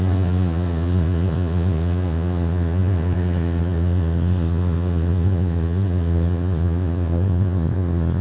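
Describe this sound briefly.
Heavy airport snow-clearing vehicles working.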